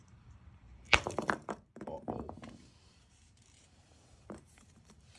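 A single sharp hammer blow on a dolomite boulder about a second in as the rock splits open, followed by a quick clatter of broken rock pieces on a concrete floor and a few faint knocks after.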